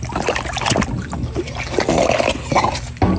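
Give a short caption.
Pool water sloshing and splashing in irregular bursts as a black big cat wades and paws at and bites a floating watermelon.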